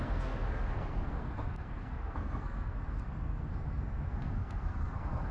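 Wind buffeting a phone microphone outdoors: a steady low rumble, a little stronger near the end.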